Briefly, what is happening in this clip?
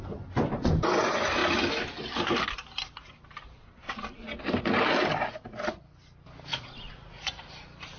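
Clicks, knocks and clatter of gear being handled at a pickup truck's utility bed: a door latch clicking and an aluminium laser-level tripod being pulled out from among lumber.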